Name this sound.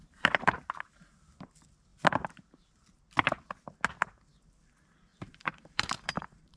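rocks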